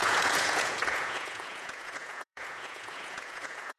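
Audience applause starting up, heard only briefly before it fades away within about a second, leaving near silence.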